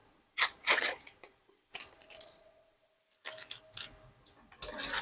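Trading cards and plastic card sleeves being handled: a series of about five short rustling, scraping strokes.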